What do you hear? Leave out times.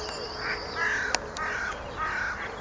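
Wild birds calling and singing.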